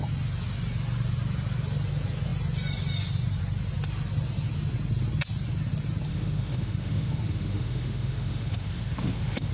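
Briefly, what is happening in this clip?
Steady low rumble with a few faint, scattered clicks.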